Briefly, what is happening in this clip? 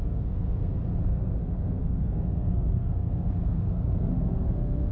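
Mitsubishi Space Star's 1.2-litre three-cylinder petrol engine and tyre rumble heard from inside the cabin while driving.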